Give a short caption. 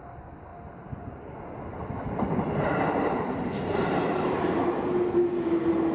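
Chūō Line train passing the level crossing.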